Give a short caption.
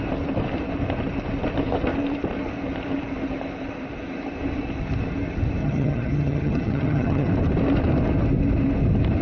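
Mountain bike rolling downhill on a dirt and gravel trail: a steady rush of tyre and wind noise that swells with speed, with clicks and rattles from the bike over rough ground.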